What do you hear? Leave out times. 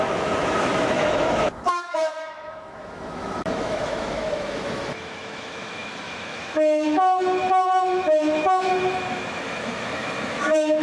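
Two-tone horns of British diesel trains.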